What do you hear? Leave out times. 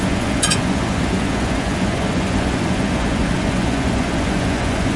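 Steady mechanical hum with hiss, unchanging throughout.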